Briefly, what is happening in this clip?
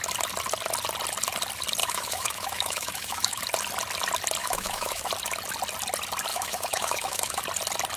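Steady trickling, splashing water: a continuous rush dense with fine drop sounds, even throughout.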